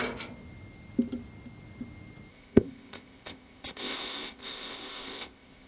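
MIG welder crackling in two short bursts about three and a half seconds in, with a brief break between them, as spot welds are made on the steel inner wing repair panel of a classic Mini. A few light clicks and knocks come before it as the torch is set in place.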